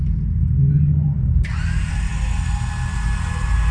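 A high-pitched mechanical whine, like a small power tool, starts abruptly about one and a half seconds in and runs steadily for about three seconds, over a continuous low rumble.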